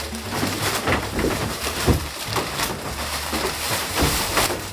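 Old wooden sliding door rattling and knocking in its frame as it is shaken and wrenched, a string of irregular clatters; the door is stuck and will not lift out of its track.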